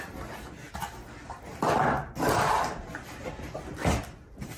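A folding solar panel in its fabric carrying case scraping and rustling against its cardboard shipping box as it is lifted out. There are a few short scrapes, the loudest about two seconds in.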